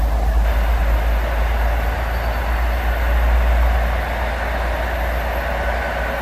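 Train running past on the track: a steady rolling rumble that swells about three and a half seconds in and eases slightly afterwards.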